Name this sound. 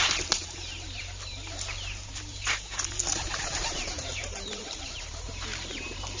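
horse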